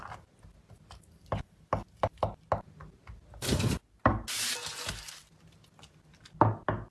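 Kitchen handling sounds: light taps and clicks as pizza toppings are set down in a metal pan, then a loud crinkling rustle about three and a half seconds in and another lasting about a second, as the pan is handled on aluminium foil in the oven.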